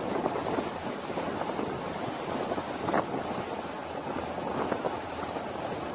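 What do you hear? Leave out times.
Steady rushing wind noise on the camera's microphone while moving downhill, with a few short sharp knocks.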